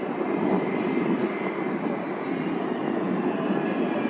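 Boeing 767-200 airliner's twin jet engines on short final approach, a steady deep roar with a faint high turbine whine above it.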